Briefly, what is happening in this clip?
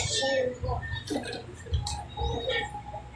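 Hand tools working electrical wire: a few sharp clicks and snips of pliers and wire strippers on the wire, with light handling noise.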